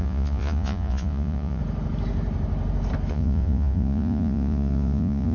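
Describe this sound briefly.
VW Type 3 Fastback's air-cooled flat-four engine running as the car is driven, heard from inside the cabin.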